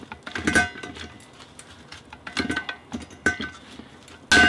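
A hand riveter setting a blind rivet through a stainless steel ladle handle: several sharp metallic clicks as the riveter's handles are squeezed, each followed by a brief ring from the stainless ladle. Near the end comes one much louder sharp snap with a strong ring, the rivet's mandrel breaking off as the rivet sets tight.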